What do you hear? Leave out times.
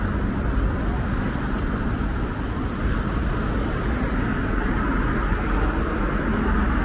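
Steady city street traffic noise from cars on a multi-lane road, with a deep rumble underneath.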